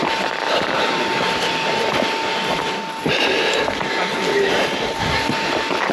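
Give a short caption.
Trail-running footsteps on a rocky, grassy mountain slope: an irregular run of short scuffs and knocks of shoes on stones and turf.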